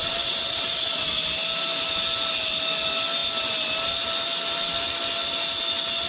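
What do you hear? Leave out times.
Ridgid angle grinder running at full speed, grinding a lump off the edge of a manufactured stacked-stone veneer piece so it scribes to a tight fit.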